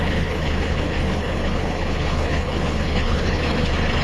Sound effects > Other mechanisms, engines, machines
clip auto (17)
Auto, Avensis, Toyota